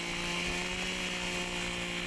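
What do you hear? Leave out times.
Mitsubishi TL201 brush cutter's 20cc two-stroke engine revved up and held at high speed.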